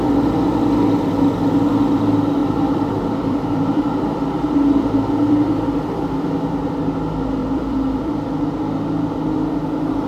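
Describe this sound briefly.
Steady droning hum of the air conditioning in a large indoor showroom, slowly fading.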